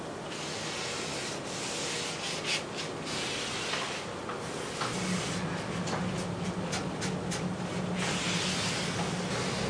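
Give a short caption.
Wood stain being rubbed into a wooden frame by gloved hands, a hissing rub in repeated strokes with short pauses between them.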